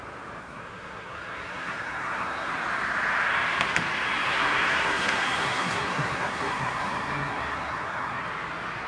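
A passing vehicle: its noise swells to a peak about three to five seconds in, then fades away.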